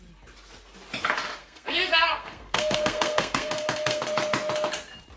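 A tabletop game buzzer sounds for about two seconds, a rapid rattling pulse over one steady tone, as a contestant taps out of the challenge. Just before it, a person's voice wavers briefly.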